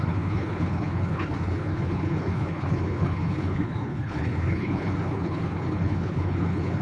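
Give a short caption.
Diesel engine of a Vögele Super 1800-2 tracked asphalt paver running steadily, heard up close.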